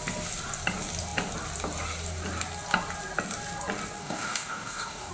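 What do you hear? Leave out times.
Chopped garlic sizzling in hot oil while a wooden spatula stirs it, scraping and tapping against the pan many times.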